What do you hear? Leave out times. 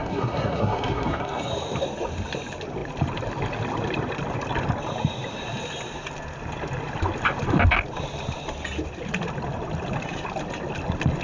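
Muffled underwater sound picked up through an action camera's housing: a scuba diver's regulator breathing.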